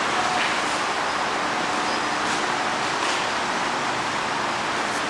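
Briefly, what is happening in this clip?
Steady hiss of background room noise.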